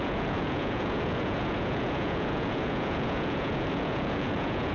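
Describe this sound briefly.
Motor and spinning propeller of a radio-controlled model airplane in flight, heard loud and steady from a camera mounted on the airframe, mixed with rushing wind on the microphone.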